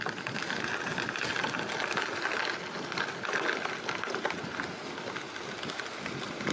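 Bicycle rolling along a gravel path: steady tyre crunch over a rushing noise, with irregular small clicks and rattles from the bike over the loose surface.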